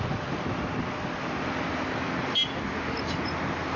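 Steady road and traffic noise heard from a moving car: engines and tyres of the car and of cars alongside, with one short sharp sound about two and a half seconds in.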